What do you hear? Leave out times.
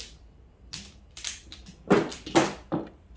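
Mahjong tiles clacking as players draw, set down and discard them on a felt-covered table.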